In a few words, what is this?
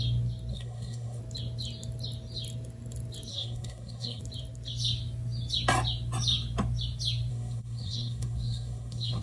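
bird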